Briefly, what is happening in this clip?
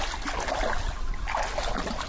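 Pond water sloshing and splashing in irregular swishes as a person wades through it.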